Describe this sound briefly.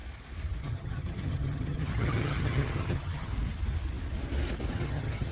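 A steady low rumble under men's voices calling out on the shore.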